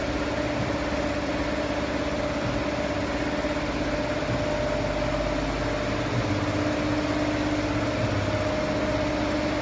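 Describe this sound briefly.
High-speed multi-needle quilting machine running continuously, a steady mechanical hum with a constant pitch.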